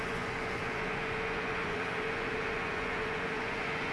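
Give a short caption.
New Holland TM150 tractor's diesel engine and drivetrain heard from inside the cab while cruising in 18th forward gear, running at an even pace with a steady whine through it.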